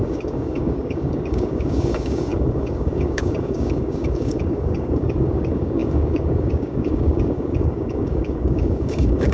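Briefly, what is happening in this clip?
Car interior noise while driving on a wet road: a steady low rumble of engine and tyres that gradually grows louder, with a few faint ticks scattered through it.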